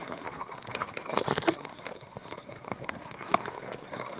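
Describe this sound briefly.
Dense, irregular underwater clicking and crackling, heard through an action camera's waterproof housing.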